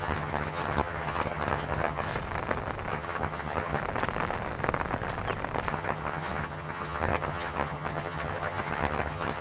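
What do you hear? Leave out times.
Steady rain falling, a dense, even patter that holds at the same level throughout.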